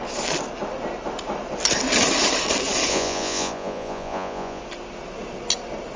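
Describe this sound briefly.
Jjamppong noodles slurped in three noisy bursts.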